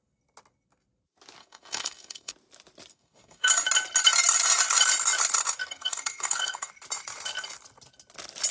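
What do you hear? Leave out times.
Cat food being handled in a dish, clinking and rattling against the bowl. It comes in several bursts.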